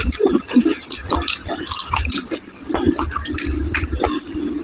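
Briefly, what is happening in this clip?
Close-up chewing of soft, wet dahi vada (lentil fritters soaked in yogurt): wet, squishy mouth sounds with frequent sharp clicks.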